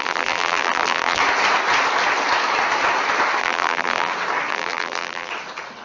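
Audience applauding: many hands clapping in a dense, steady patter that fades away over the last second.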